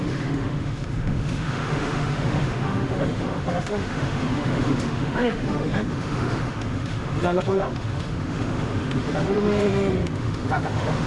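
Steady wind rumbling on the microphone, with brief bits of men's talk every couple of seconds.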